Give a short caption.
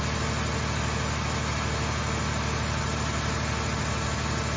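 Steady low drone of heavy hydraulic machinery running: a scrap car-shell baler and its grab crane.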